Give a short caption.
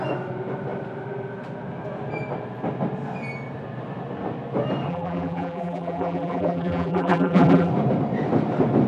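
Interior running sound of a JR Kyushu 817 series electric train in its motor car: the traction motor whine rises steadily in pitch as the train picks up speed.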